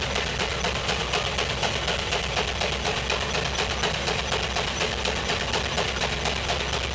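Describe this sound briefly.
Huber steam traction engine running steadily while belted to a threshing machine, its exhaust beating in an even, rapid rhythm.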